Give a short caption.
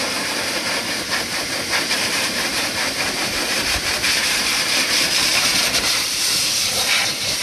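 Dog blow dryer running: a steady hiss of rushing air from its hose nozzle as it is worked over a wet sheep's fleece, swelling and easing a little as the nozzle moves.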